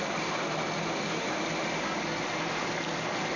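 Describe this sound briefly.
Hot oil bubbling and sizzling steadily as batches of raw dough twists deep-fry in a continuous paddle-conveyor fryer, over a low steady machine hum.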